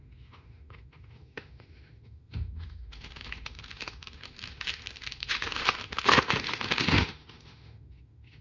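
Foil trading-card pack wrapper being torn open and crinkled by hand, a crackling rustle of about four seconds that is loudest just before it stops. Soft clicks of cards being handled come before it.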